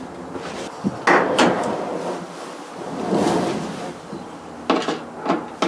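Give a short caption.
Metal clunks and knocks from a Ford Transit van's sliding door being moved and handled.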